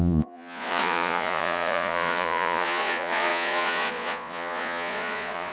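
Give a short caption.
Drift car with an LS V8 swapped into a Nissan 350Z.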